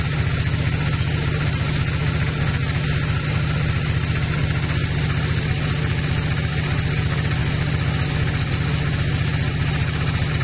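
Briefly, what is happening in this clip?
Large bandsaw mill running steadily with its blade cutting through a teak log: a steady low hum under a hissing sawing noise.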